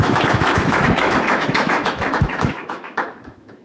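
Audience applauding, a dense patter of hand claps that thins out and dies away about three seconds in.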